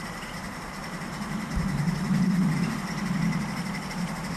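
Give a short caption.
Mamod live-steam Double Fairlie model locomotive running in steam with a steady hiss.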